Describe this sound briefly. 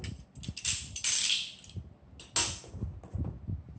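Corrugated cardboard box being handled on a stone countertop.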